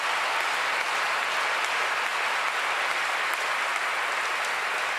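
Large audience in a packed arena applauding steadily.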